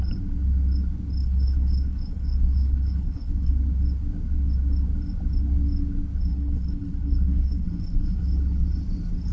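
Cricket chirping steadily, about three short high chirps a second with brief pauses, over a low hum that swells and fades about once a second.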